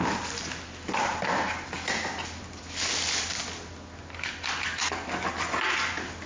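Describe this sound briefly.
Cardboard packaging and tissue paper being handled: irregular taps, scrapes and rustles as a cardboard insert is lifted and parts are drawn out of their wrapping.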